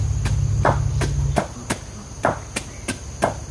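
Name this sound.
tool strikes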